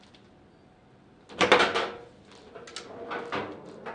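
Foosball ball shot into the goal of a table soccer table, striking with one loud bang about one and a half seconds in. A few lighter knocks follow a second or so later.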